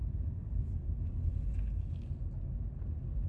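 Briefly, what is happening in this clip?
Low engine and road rumble of a car heard from inside the cabin.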